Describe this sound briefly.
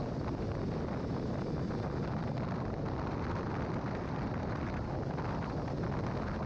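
Steady wind rushing over the microphone of a sport motorcycle at highway speed, with the bike's engine and road noise underneath.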